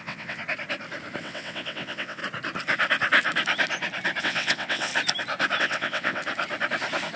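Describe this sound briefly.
Border collie panting close by.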